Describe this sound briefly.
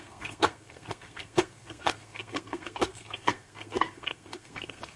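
Close-miked eating sounds from a person eating stir-fried instant noodles with fried dumplings and pickled radish: steady chewing with many small wet clicks and crunches.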